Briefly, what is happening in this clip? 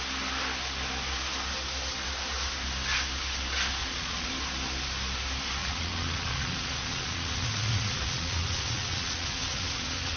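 Steady hiss with a low electrical hum, with a few faint ticks and some handling and rubbing sounds as protective rubber gloves are pulled on.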